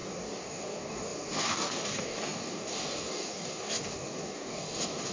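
Brief rustle about one and a half seconds in and a few light clicks, over a steady hiss: an ice angler handling his gear and clothing in the fishing tent.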